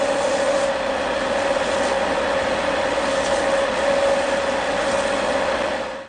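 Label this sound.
wood lathe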